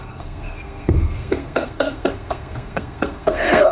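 A woman laughing in short breathy bursts, a few a second, getting louder toward the end, with a low thump about a second in.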